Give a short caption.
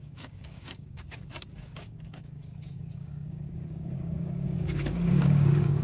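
Fish being scaled against a boti, the fixed curved blade on a wooden base: repeated rasping scrapes with sharp clicks as the scales come off.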